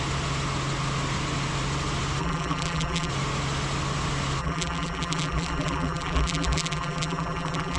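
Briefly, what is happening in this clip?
Helicopter running steadily: a loud, unchanging drone of engine and rotor noise with a strong low hum.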